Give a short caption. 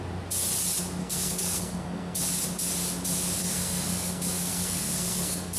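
Gravity-feed paint spray gun atomising paint onto a motorcycle fuel tank.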